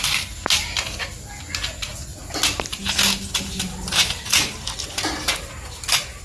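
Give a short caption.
Electrical wires and a plastic switch board being handled: scattered light clicks and rustles as the wires are moved around the board's terminals.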